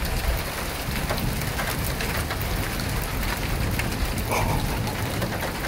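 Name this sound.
rain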